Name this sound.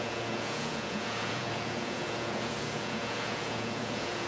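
die cutter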